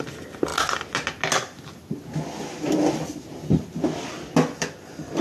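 Plastic case of a Distress Oxide ink pad being opened and handled on a tabletop: a few sharp clicks and taps of the snap-on lid and case, with soft rustling between them.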